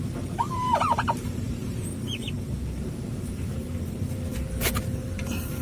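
Domestic turkey calling once about half a second in, a held note that breaks into a few quick warbles. A faint short high peep follows, and a sharp click comes later, over a steady low hum.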